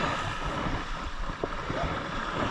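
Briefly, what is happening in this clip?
Steady rush of wind and surf on the microphone, with scattered light clicks and taps from hands handling a spinning rod and reel.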